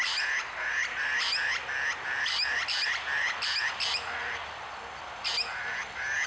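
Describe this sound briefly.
Small birds giving mobbing alarm calls at a perched barn owl.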